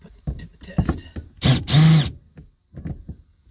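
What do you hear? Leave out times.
Cordless drill/driver with a T15 Torx bit running in short bursts to back out interior trim screws, with knocks from handling the tool against the trim in between. The bursts come in two groups.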